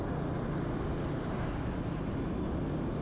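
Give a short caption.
Steady wind rush and road noise while riding a motor scooter, heard from the handlebars.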